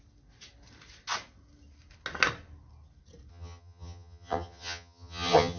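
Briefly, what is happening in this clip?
Bricks being handled and fitted into a gap in a brick wall: about ten short, irregular scrapes and knocks of brick against brick and masonry.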